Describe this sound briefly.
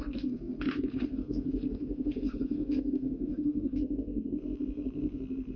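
A low, steady rumbling drone in three long stretches, each cutting off abruptly.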